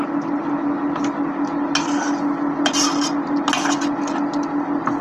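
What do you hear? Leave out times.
A metal spoon stirring thick sauce with pork pieces in a stainless steel pot, giving scattered scrapes and clinks against the pot's side, over a steady hum.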